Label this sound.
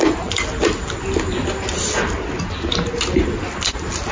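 chewing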